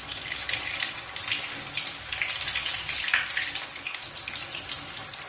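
Hot oil sizzling and crackling with many small pops as batter-coated paneer cheese drums deep-fry in an iron kadhai.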